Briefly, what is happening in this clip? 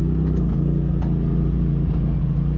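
Engine of a Polaris RZR Turbo S side-by-side, a turbocharged twin, running steadily at low trail speed, heard from the cab.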